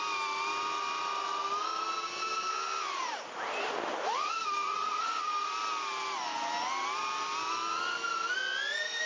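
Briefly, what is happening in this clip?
Holybro Kopis Mini FPV quadcopter's brushless motors and propellers whining, the pitch rising and falling continuously with throttle.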